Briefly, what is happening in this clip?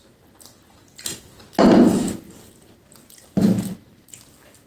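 Two people eating biryani by hand: wet chewing and lip-smacking, with soft squelches as fingers mix rice and gravy. A few louder short mouth sounds stand out.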